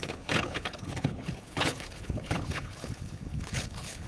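Shovels scraping and prying old roofing off the roof deck, the roofing sheets tearing loose in irregular strokes, with wind buffeting the microphone.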